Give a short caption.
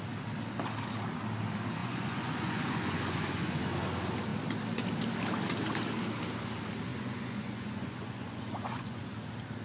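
A white domestic goose splashing in a plastic paddling pool as it dips its bill and dabbles, with water trickling and dripping.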